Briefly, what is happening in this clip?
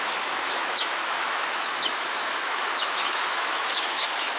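Rural outdoor ambience: a steady hiss with birds chirping irregularly throughout, while a diesel railcar runs faintly in the distance.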